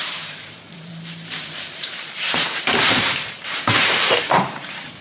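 Bubble wrap and plastic packaging rustling and crinkling as the plastic parts of a small portable washing machine are handled and pulled from a cardboard box, with the louder rustles and a few light knocks in the second half.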